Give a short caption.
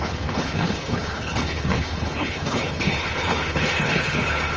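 Diesel-electric locomotive hauling a long passenger train, a steady low engine drone under the rattle and clatter of carriage wheels over rail joints and points.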